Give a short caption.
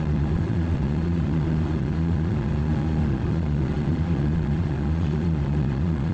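Steady low rumble with a faint constant hum, unchanging throughout: a ship's running machinery.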